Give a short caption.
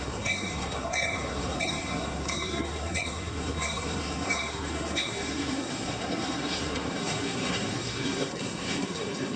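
A diesel-hauled freight train passes a grade crossing: the Providence & Worcester locomotive goes by and its boxcars clatter over the rails.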